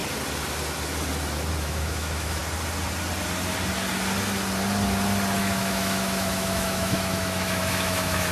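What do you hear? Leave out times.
Force Gurkha's diesel engine running steadily under way, heard from inside the cabin, with road and tyre noise.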